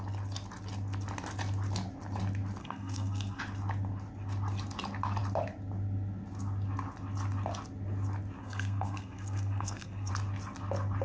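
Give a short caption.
Wooden spoon stirring thick caramel sauce in a stainless steel saucepan, scraping and knocking against the pan's sides and bottom. It is stirred fast because the caramel catches and sets.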